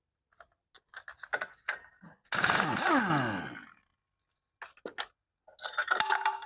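Metal clinking and scraping as the rear clutch and driven pulley assembly is worked off its shaft on a Yamaha Mio GT scooter's CVT. The loudest part is a grating slide about a second long with a falling pitch near the middle. More clinks and scrapes follow.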